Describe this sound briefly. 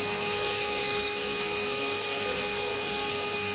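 JET wood lathe running steadily with an even motor whine, turning a wooden lure blank.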